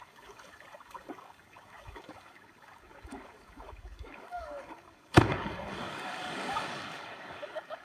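A person's body smacking flat, face-first, onto a lake's surface after a jump from a high bridge: one sharp slap about five seconds in, then a couple of seconds of spray falling back and fading. Before it, only faint outdoor quiet.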